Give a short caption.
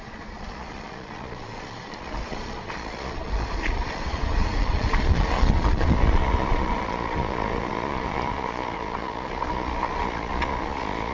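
Motorcycle engine running while the bike is ridden, heard from a helmet-mounted camera.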